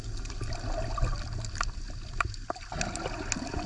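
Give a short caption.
Water heard with the microphone underwater: muffled sloshing and gurgling over a steady low rumble.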